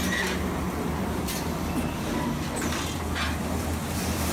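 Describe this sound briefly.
Fertilizer blending and bagging line machinery running: a steady low hum of conveyors and motors, with scattered short clicks and knocks from the machines.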